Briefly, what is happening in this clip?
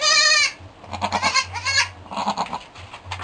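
Goat bleating.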